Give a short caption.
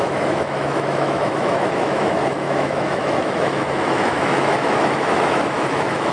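Airliner cabin noise heard from a window seat: the steady rush of engines and airflow.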